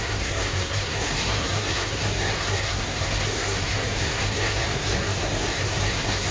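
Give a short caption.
632-cubic-inch big-block Chevrolet V8 with a solid roller cam running on an engine dyno, settling to a steady low speed and holding there.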